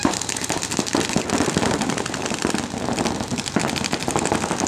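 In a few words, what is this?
paintball marker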